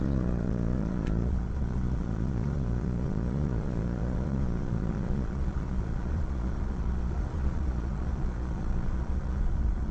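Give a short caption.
A car driving, with steady engine and road noise.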